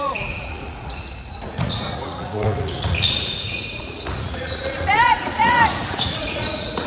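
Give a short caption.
A basketball being dribbled on an indoor court floor, with short sneaker squeaks and the voices of players and spectators echoing around a large gym.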